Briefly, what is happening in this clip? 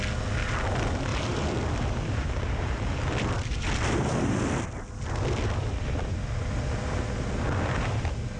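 Dirt bike engine running at speed under heavy wind noise on a helmet-mounted microphone.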